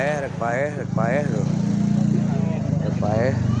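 A small engine running steadily under people's voices. The voices are loudest in the first second and again about three seconds in.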